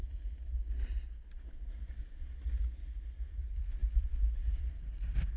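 Wind buffeting the action camera's microphone in a steady low rumble while riding downhill over snow, with brief hissing scrapes of edges on the snow about half a second in and again near the end.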